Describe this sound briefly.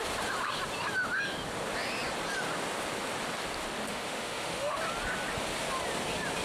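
Sea surf breaking and washing up a sandy beach: a steady rush of waves.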